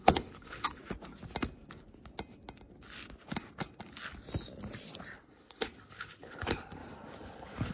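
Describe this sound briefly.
Handling and opening a mail package.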